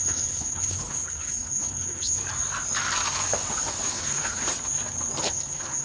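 Steady high-pitched chirring of crickets or similar insects, with a few faint footsteps and soft knocks of handling.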